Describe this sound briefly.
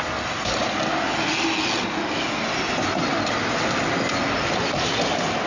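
Mountain bike rolling over skatepark asphalt and ramps: steady tyre noise with a ticking freewheel, broken by several sharp knocks as the wheels hit ramp edges and land.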